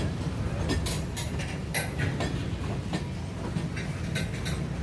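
Freight cars of a manifest train rolling past: a steady low rumble with sharp, irregular clicks of the steel wheels on the rails, about seven in a few seconds.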